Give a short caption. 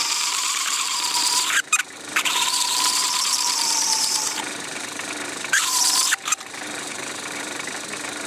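Chisel-ended knife blade held against a plastic workpiece spinning in a metal lathe, screeching high as it scrapes and chatters on the surface. There are three screeches.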